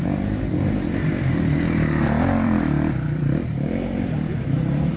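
Enduro dirt bike engine revving up and down under load, loudest about two and a half seconds in, then dropping back.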